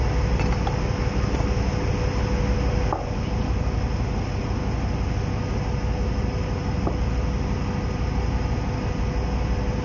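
Steady machinery hum with a constant drone, the background of a ship's engine-room workshop. A light knock about three seconds in as pump parts are handled.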